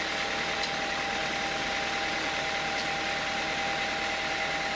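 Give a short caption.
Band sawmill running steadily while it saws teak timber.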